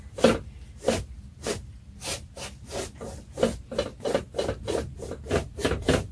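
A small brush swept in quick strokes across the dry surface of an acrylic-pour canvas, a faint brushing swish about two or three times a second, dusting off hairs and specks before it is coated with resin.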